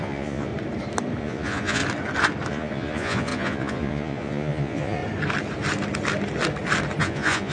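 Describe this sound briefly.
Cat chewing dry kibble: a run of irregular, crisp crunches.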